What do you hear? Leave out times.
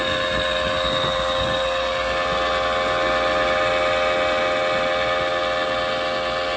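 CNC turning center powered up and idling.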